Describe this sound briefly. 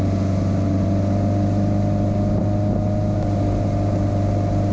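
Motorboat engine running steadily at speed while towing a rider, with water churning in the wake.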